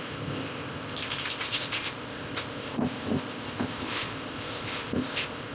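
Scattered single keystrokes on a computer keyboard, a handful of short clicks with the sharpest about five seconds in, over a low steady hum.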